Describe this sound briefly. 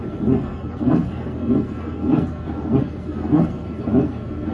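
Electrolux top-loading washing machine agitating.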